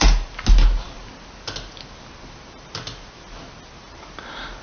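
Clicks from a computer mouse and keyboard. Two louder clicks about half a second apart come near the start, then a few faint, scattered clicks.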